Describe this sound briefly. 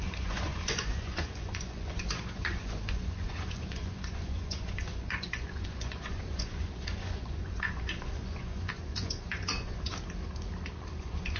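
Battered sweet potato pieces deep-frying in hot oil with a steady sizzle, and scattered sharp clicks as wooden chopsticks and a wire mesh strainer knock against the pan while the fritters are turned and lifted out.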